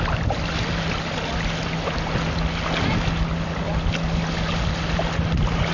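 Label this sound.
wind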